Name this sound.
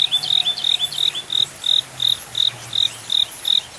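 cricket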